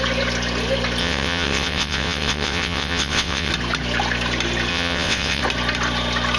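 Aquarium filter pump humming steadily over trickling water. About two seconds in comes a quick run of sharp clicks, about seven a second for two seconds, with a few scattered clicks after.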